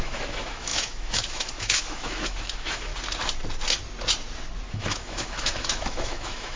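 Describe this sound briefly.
Paper towels and aluminium foil being crumpled and gathered by hand: irregular crinkling and crackling.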